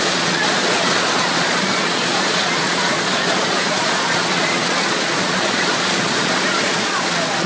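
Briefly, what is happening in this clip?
Steady, loud rush of running and splashing water at a water park's slide and splash pool.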